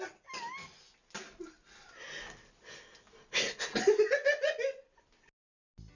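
A person laughing in bursts while a wet cat in a bathtub meows, with a short wavering mew about half a second in and a longer, louder stretch of laughing and yowling from about three and a half seconds in. The sound drops away at a cut about five and a half seconds in.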